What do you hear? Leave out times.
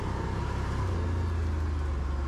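Quad bike (ATV) engine running on a trail, its note rising and falling with the throttle.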